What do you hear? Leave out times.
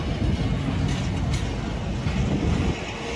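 Freight train of bogie tank wagons passing close by: a steady rumble and clatter of steel wheels on the rails.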